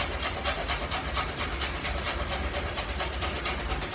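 Ginger root grated on a metal box grater: faint, even scraping strokes, about four a second.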